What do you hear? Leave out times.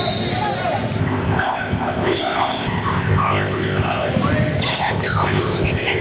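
Basketball game in a large gym: a ball dribbling on the hardwood court over the steady chatter of players and spectators.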